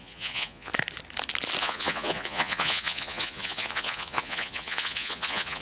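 A chocolate bar's wrapper being torn open and crinkled by hand: dense crackling that gets louder about half a second in.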